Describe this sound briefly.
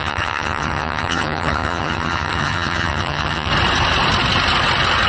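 A Scania R620's V8 diesel engine idles steadily.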